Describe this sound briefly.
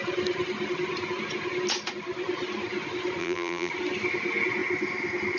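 Potato curry in an aluminium kadai on a gas stove, coming to the boil: a steady hum and hiss.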